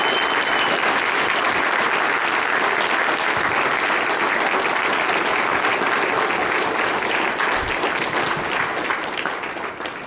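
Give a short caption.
Audience giving a standing ovation: many people clapping steadily.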